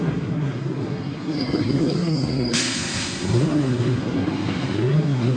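Chevrolet Camaro SS race car's V8 burbling at low revs, its pitch wavering, as the car rolls slowly down the pit lane. Thin high squeals come around one and a half seconds in, and a short burst of hiss about two and a half seconds in.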